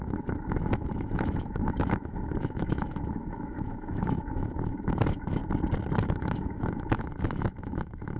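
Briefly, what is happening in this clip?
Bicycle rolling fast over a rocky dirt road, picked up by a bike- or helmet-mounted camera: a loud rumble full of rapid rattling clicks from the bumps, with wind on the microphone.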